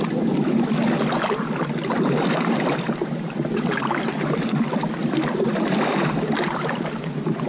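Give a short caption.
Double-bladed kayak paddle strokes dipping and splashing in the water, with water rushing along the hull.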